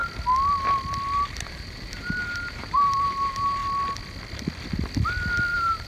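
A person whistling five long, level notes, alternating between a higher and a lower pitch with short gaps between them, over a faint steady high-pitched hum.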